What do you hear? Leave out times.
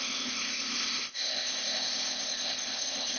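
Angle grinder running steadily against rusty steel, grinding off paint and rust, with a constant motor whine under the grinding noise.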